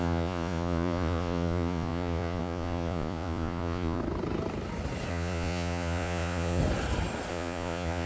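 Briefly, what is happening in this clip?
Airbus H145 helicopter's rotor and turbine engine running steadily as it hovers close and settles onto a ship's flight deck.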